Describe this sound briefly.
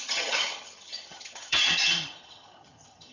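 Irregular clattering and crunching of loose metal and glass debris on a rubble-strewn floor.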